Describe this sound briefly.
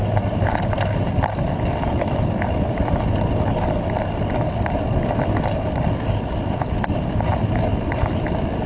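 Steady rush of a mountain bike rolling fast over a dirt road, heard through its mounted camera: wind buffeting the microphone over the hum of tyres on dirt, with frequent small rattles and clicks.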